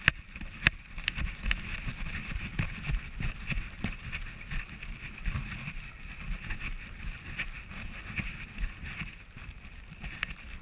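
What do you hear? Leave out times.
Rubbing and jostling noise from a camera strapped to a walking dog's harness: a low rumble of wind and rubbing on the microphone, with scattered sharp clicks and knocks from the mount as the dog moves.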